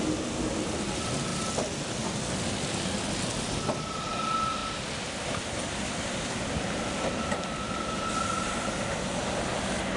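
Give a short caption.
Bombardier TVR guided rubber-tyred electric tram pulling away from a stop and passing close by.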